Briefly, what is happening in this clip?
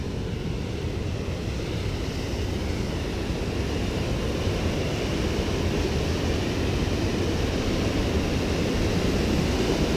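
River rapids and waterfall whitewater rushing in a steady roar that grows steadily louder as the camera comes down to the water.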